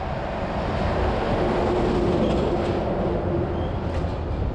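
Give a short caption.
Wind buffeting a bike-mounted microphone throughout.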